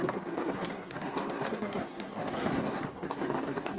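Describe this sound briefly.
Steady rumbling clatter of an alpine slide sled's small wheels rolling over wooden boardwalk planks and pavement, with many small clicks.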